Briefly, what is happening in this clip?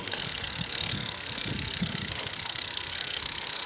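Bicycle riding on pavement.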